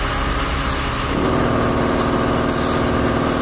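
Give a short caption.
Compressed-air paint spray gun hissing steadily as the colour coat goes onto a primed bus panel, the hiss cutting out briefly a few times.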